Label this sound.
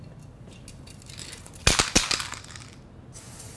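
spray can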